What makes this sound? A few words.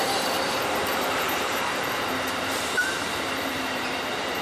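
train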